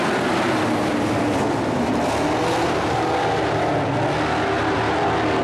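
A pack of dirt-track race trucks running hard together, a steady, loud mix of several overlapping engine notes.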